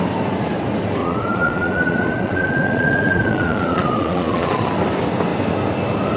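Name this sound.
siren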